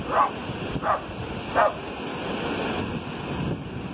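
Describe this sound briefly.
Small mountain waterfall rushing steadily over rocks, with a West Highland White Terrier barking over it.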